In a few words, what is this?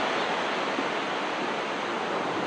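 ocean waves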